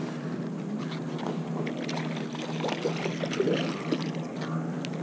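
A steady low motor drone with a constant pitch.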